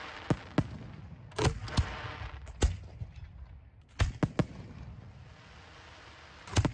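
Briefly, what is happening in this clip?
Professional fireworks display mortars launching aerial shells: dozens of sharp reports at irregular intervals, often several in quick succession, with a rumbling haze of shell bursts and echoes between them.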